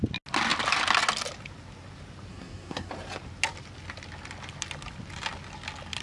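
A short loud rush of noise about half a second in, then a metal ladle clicking and scraping against an aluminium cooking pot as soup is stirred.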